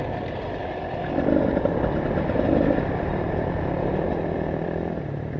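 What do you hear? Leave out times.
Dirt bike engine running while riding a dirt trail, heard from a helmet-mounted camera. There are several short louder bursts.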